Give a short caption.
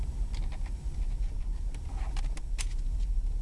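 Steady low rumble of a moving pickup truck heard from inside the cab.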